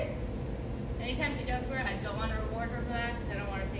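A dog yipping and whining in a run of high, wavering calls, starting about a second in and going on until near the end.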